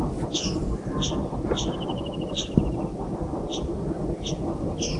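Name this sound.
bird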